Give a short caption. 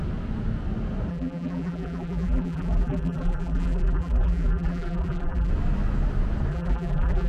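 Steady city road traffic: a continuous wash of engines and tyres from a busy street.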